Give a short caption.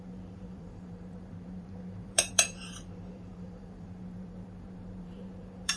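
Metal spoon clinking against ceramic plates while pieces of barbecue meat are scooped up and set onto a paratha pizza.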